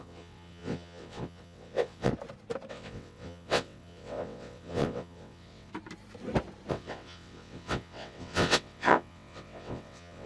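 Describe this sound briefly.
Irregular clicks, taps and knocks of hard plastic Volvo XC60 headlight parts being handled, pried and set down on a bench as the lens, housing and trim are worked apart.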